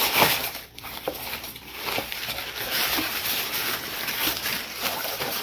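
Rustling of a folded black fabric reusable tote bag being handled and shaken open, with a few short handling knocks.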